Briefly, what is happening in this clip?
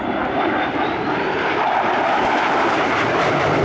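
Twin jet engines of an F-14 Tomcat in flight.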